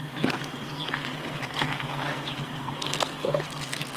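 Rummaging in a backpack: rustling and a few small knocks as items are taken out, with short falling bird chirps repeating faintly in the background.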